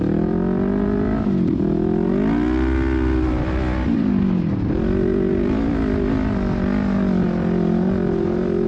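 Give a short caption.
The Kawasaki Ninja 650 parallel-twin motorcycle engine of a home-built off-road kart, revving up and down as the kart pulls away and drives across rough ground.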